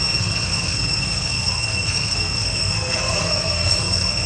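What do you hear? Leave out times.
Steady, high-pitched insect drone from a forest insect chorus, holding one pitch without a break, over a low background rumble.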